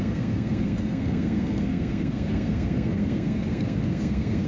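Steady cabin noise inside an Airbus A321-200 airliner on approach to land: a low, even rumble of engines and airflow.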